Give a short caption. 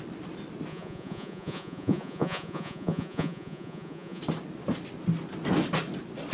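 Scattered knocks, clanks and rattles of tools and metal parts being handled.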